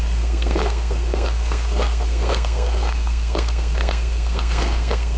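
Close-up crunchy chewing of a bite of a hard-crusted patty of grains, nuts and beans: irregular crunches every few tenths of a second, over a low steady hum.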